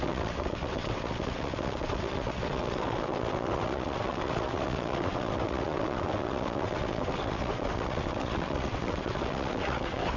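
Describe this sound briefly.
Heavy rain falling on a tent, heard from inside: a steady, dense patter with many sharper individual drop hits.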